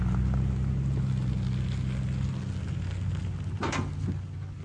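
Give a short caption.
Lexus LX450's 4.5-litre straight-six engine working at low revs as the truck crawls over granite slab.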